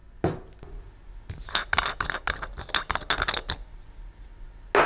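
Glass Chivas Regal 12 whisky bottle handled right at the microphone: a run of quick small clicks and scratches in the middle, then a sharp double knock near the end that rings on briefly.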